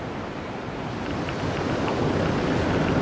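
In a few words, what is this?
river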